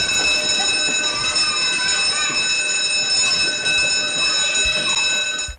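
Electric bell ringing continuously for about six seconds, a steady metallic ring over a rattling buzz, then cutting off sharply near the end.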